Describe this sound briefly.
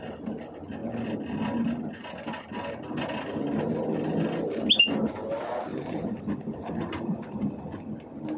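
Traffic and street noise heard from inside a slowly moving car, an uneven murmur and rumble with no words.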